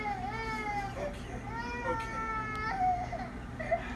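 A toddler crying in a run of long, wavering wails, about four of them, heard from a film's soundtrack through a television's speakers.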